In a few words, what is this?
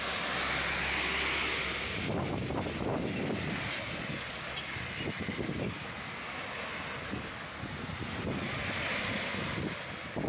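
truck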